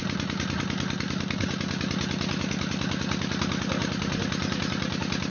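An engine running steadily at constant speed, an even, rapid throb with no change in pace.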